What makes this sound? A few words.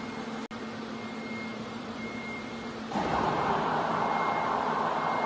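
machinery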